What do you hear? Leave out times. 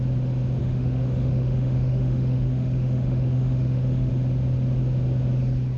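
Single-engine propeller plane's piston engine and propeller droning steadily, heard from inside the cabin during takeoff and climb-out.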